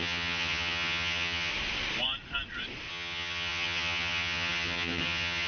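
Steady rushing air noise on a Boeing 777 flight deck on short final. About two seconds in, the automated radio-altimeter voice calls out "one hundred" and then "fifty", marking the height above the runway just before touchdown.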